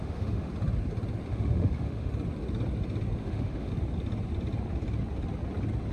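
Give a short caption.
New Holland tractor's diesel engine running steadily under load, towing a boat trailer by cable across wet sand, over the wash of breaking surf.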